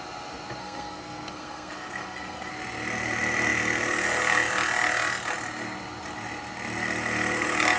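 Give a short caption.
Wood lathe running with an alder cauldron blank spinning in the chuck. A hand-held turning tool cuts the inside bottom in repeated passes.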